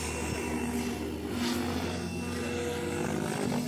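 Radio-controlled Specter NME model helicopter flying aerobatics, its rotor and drive running with a steady whine and blade buzz that shifts in pitch and loudness as it manoeuvres.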